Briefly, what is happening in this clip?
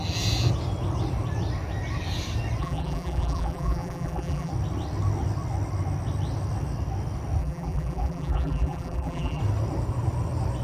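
Outdoor ambience.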